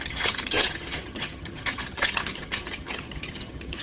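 A Yu-Gi-Oh! Legendary Duelists foil booster pack wrapper crinkling and tearing as it is pulled open by hand: a rapid run of sharp crackles that dies away near the end.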